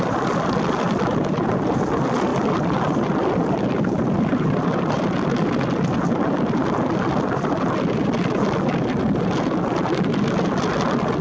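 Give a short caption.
Steady, loud wind rushing and buffeting a camera microphone that has no foam windscreen, swelling and easing a little at times.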